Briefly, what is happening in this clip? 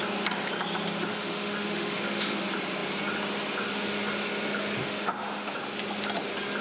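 Milking parlour machinery running.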